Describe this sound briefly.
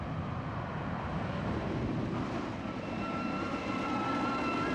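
GhostRider wooden roller coaster's Millennium Flyer train running along the wooden track.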